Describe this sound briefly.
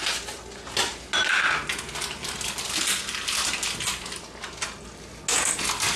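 Wooden spoon stirring stew in a stainless steel pan: scattered knocks and scrapes against the pan.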